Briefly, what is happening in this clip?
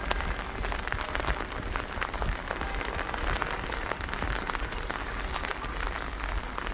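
Steady rain falling and pattering in many small drops, over a constant low rumble.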